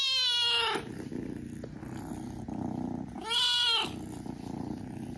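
Young cat meowing twice: a long meow right at the start and a shorter one about three seconds in, with a low steady purr between the calls.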